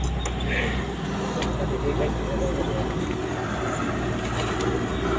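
A steady low rumble with faint voices in the background.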